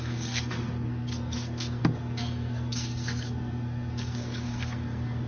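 Foaming coil cleaner sprayed from a can onto a display case's evaporator coil in about four short hisses, with a brief click about one and a half seconds in. A steady low hum runs underneath.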